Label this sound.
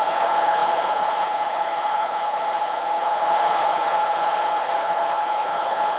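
hair dryer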